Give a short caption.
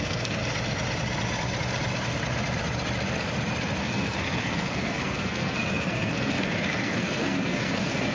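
British Rail Class 47 diesel locomotive's engine running as it hauls its coaches past and away.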